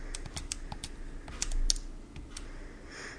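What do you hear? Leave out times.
Calculator keys being pressed in an irregular run of sharp clicks as a formula is entered, over a faint steady hum.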